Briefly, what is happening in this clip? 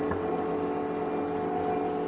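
Energreen ILF S1500 self-propelled boom mower running steadily under load, its engine and hydraulic drive holding several steady tones.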